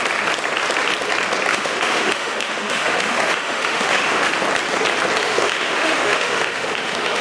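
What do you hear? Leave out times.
Concert audience applauding, dense and steady, with a few voices among the clapping.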